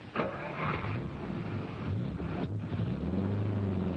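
A car engine running as the car pulls away, its hum rising in pitch and growing a little louder in the second half.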